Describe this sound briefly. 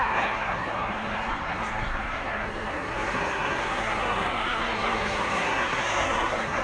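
Airbus A320neo's jet engines at taxi idle: a steady, even rushing whoosh.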